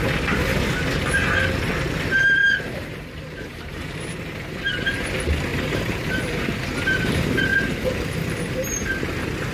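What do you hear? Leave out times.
Diesel engine of a JCB 3DX Super backhoe loader running.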